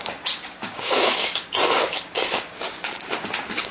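Close-miked slurping of saucy spaghetti noodles, two long slurps about a second apart, followed by wet chewing with many small mouth clicks.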